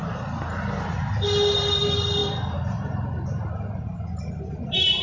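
Steady low rumble of road traffic, with a vehicle horn sounding one steady note for about a second, starting about a second in. Near the end comes a shorter, louder high-pitched sound.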